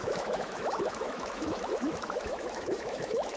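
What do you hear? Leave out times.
Water bubbling steadily, a continuous stream of many small bubbles gurgling.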